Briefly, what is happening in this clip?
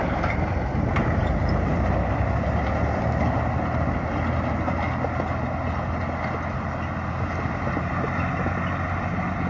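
Massey Ferguson 350 tractor's three-cylinder diesel engine running steadily as it pulls a rotary hay tedder through cut grass.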